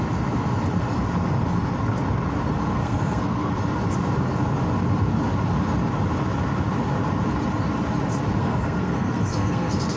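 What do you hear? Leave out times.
Steady road noise inside a moving car: tyres and engine running at an even cruising speed, a low rumble with a few faint light ticks above it.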